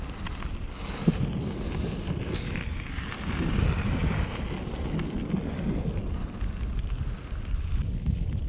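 Wind buffeting the microphone over the low rumble of a mountain bike's knobby tyres rolling on a dirt road, with scattered small clicks and rattles from the bike and gravel.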